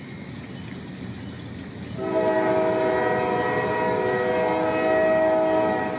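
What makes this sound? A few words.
train horn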